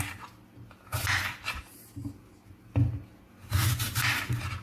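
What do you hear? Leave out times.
Knife cutting a green apple on a bamboo cutting board.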